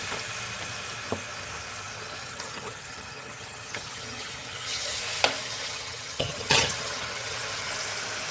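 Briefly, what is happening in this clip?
Clear plastic zip-top bag crinkling and rustling as it is handled.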